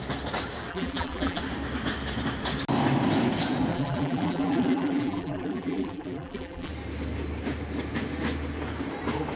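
Udarata Menike passenger train running along the track, heard from inside the carriage by an open window: a steady rumble with the clickety-clack of wheels over rail joints. There is a sudden brief break about three seconds in, after which it runs louder for a few seconds.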